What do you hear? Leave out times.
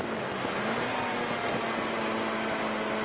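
2007 Lotus Exige S's supercharged four-cylinder engine heard from inside the cabin at speed on track.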